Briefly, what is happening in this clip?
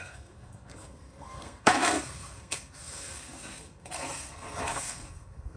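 Straw broom sweeping spilled grain feed across a concrete floor into a metal dustpan: several brushing strokes.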